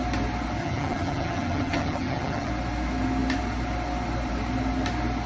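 SeeMeCNC Rostock Max v4 delta 3D printer probing its bed: a steady hum, short stepper-motor buzzes as the arms reposition the nozzle, and a light tick four times, about one and a half seconds apart, as the nozzle touches the bed.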